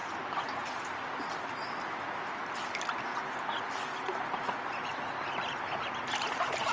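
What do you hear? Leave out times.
Water trickling and splashing as a Pekin duck and her ducklings swim and dive in a shallow plastic kiddie pool.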